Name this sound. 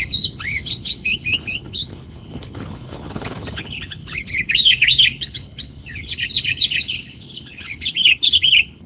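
bulbul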